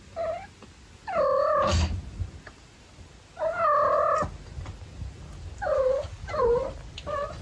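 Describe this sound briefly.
Four-week-old kittens mewing in a series of short, high calls while they play.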